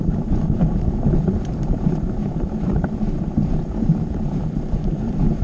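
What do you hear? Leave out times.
Mountain bike rolling over a rough dirt trail: a steady rumble of tyres on dirt with frequent small rattles and knocks from the bike, and some wind on the microphone.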